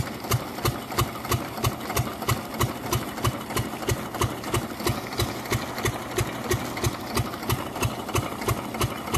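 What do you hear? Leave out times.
Field Marshal 8 HP single-cylinder diesel engine being hand-cranked.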